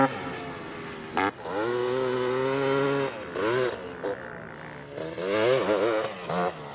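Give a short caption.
Honda CR500AF's 500cc single-cylinder two-stroke engine being ridden hard, revving up and down with the throttle.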